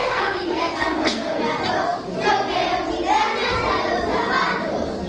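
Many young children talking at once, an overlapping chatter of voices.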